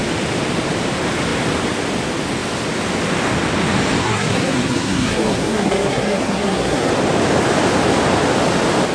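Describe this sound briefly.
Ocean surf breaking and washing up a sandy beach: a steady rush of waves, its tone shifting abruptly a few times.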